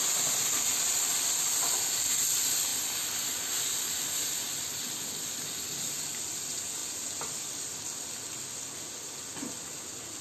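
Fried spice paste in a frying pan sizzling and hissing just after a splash of thin coconut milk goes in, the sizzle slowly dying down as it is stirred with a wooden spatula, with a few faint taps.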